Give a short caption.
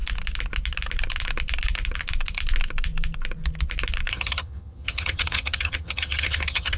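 Fast, continuous typing on a Monsgeek M2 mechanical keyboard with lubed Akko Snow Blue Gray linear switches on a polycarbonate plate, built without PE foam or case foam. Dense key clicks broken by a few brief pauses.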